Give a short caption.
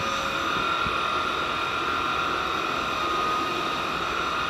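A few faint clicks.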